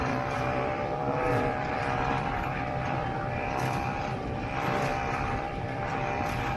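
Vintage 1969 Ski-Doo Olympic 320 snowmobile's two-stroke engine running at a steady speed under way, a constant engine note over wind and track noise.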